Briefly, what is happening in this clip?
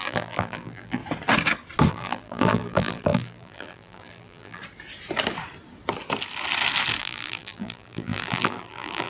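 Cardboard box flaps and packaging being handled.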